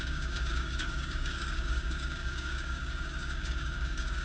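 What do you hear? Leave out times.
Valtra A95 tractor's diesel engine running steadily under load while powering a Woods BB84X rotary cutter through brush. A constant high whine sits over the low engine rumble.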